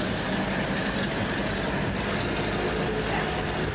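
Engine and road noise of a moving vehicle, heard from inside its cabin with the window open: a steady low engine drone under the rush of the drive.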